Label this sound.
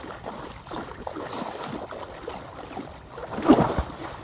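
waves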